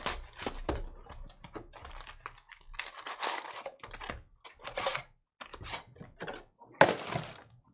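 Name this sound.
card packs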